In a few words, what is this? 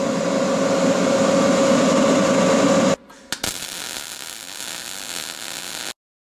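machine hum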